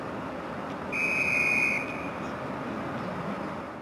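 A single high-pitched whistle blast, about a second long, over steady background noise from the harbour that fades away near the end.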